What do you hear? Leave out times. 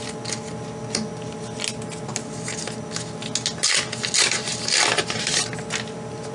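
A small plastic McDonald's Pokémon promo card pack being opened and its cards handled. Faint light clicks and rustles.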